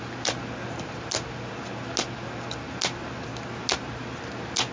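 Steady, evenly spaced sharp ticking, a little faster than one tick a second.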